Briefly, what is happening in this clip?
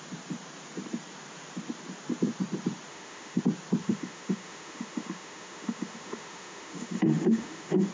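A small finch pecking seed at a tube feeder port: dull low knocks in quick, irregular clusters.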